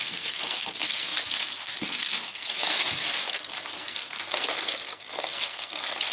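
Crinkly plastic and foil wrapping rustling and crackling as sweet-filled gift stockings are handled and rummaged through.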